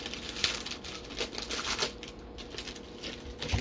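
Plastic foil wrapper of a jumbo pack of baseball cards crinkling as it is opened, irregular crackles busiest in the first two seconds and fainter after.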